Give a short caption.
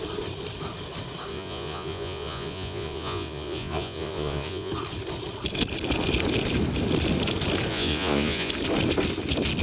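Mountain bike rolling over a dirt singletrack.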